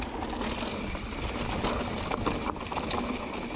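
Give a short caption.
Santa Cruz Hightower LT mountain bike running fast down a dirt singletrack: tyres rolling and skidding over dirt and roots, with the chain and bike clattering over the bumps and wind rumbling on the camera microphone. The rolling noise swells and dips with the terrain.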